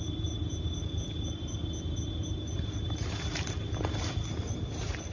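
Insects calling: a steady high buzz with a fainter chirp pulsing about four times a second. From about halfway, rustling and crackling from steps through weedy undergrowth and mulch joins in.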